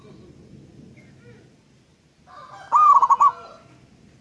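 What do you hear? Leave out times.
Zebra dove (perkutut) cooing.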